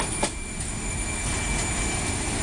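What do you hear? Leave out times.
Freight train's covered boxcars rolling past close by, a steady rumble with wheels clicking and knocking over the rail joints.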